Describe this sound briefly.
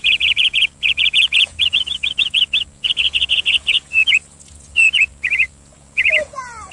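Birds chirping in quick, near-continuous runs of rapid high chirps.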